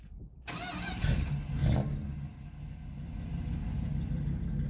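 1985 Dodge short-box pickup's carbureted engine starting about a second in, revving up twice, then settling into a steady idle.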